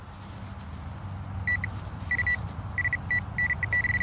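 Metal detecting pinpointer beeping as it is probed through loose soil over a buried target, the beeps coming in short bursts that quicken into a rapid string near the end as it closes in on silver coins. A low rumble runs underneath.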